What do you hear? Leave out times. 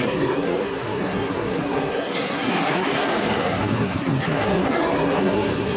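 Ocean surf washing in steadily, with a flock of birds giving short, arched high cries now and then.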